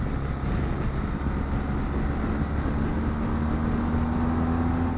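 BMW GS motorcycle running at a steady road cruise, heard on board with wind and tyre noise. About three seconds in, the engine note climbs slightly for a couple of seconds.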